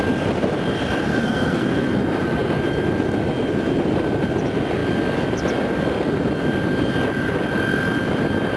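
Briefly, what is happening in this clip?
Jet engines of a rear-engined airliner taxiing: a steady rumble with a high turbine whine held on one pitch.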